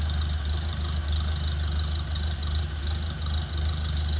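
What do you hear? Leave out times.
1931 Ford Model A's four-cylinder flathead engine idling steadily just after starting.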